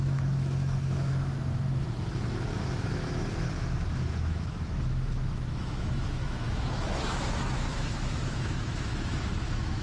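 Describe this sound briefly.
Road traffic on a wet street: a steady rumble of engines.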